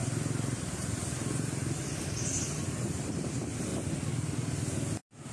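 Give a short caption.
Motorcycle engine running steadily with road noise, heard while riding in street traffic.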